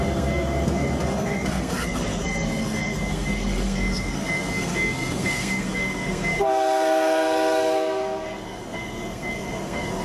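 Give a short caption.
An Ohio Central EMD FP9 diesel locomotive's 16-cylinder 567 engine running up close.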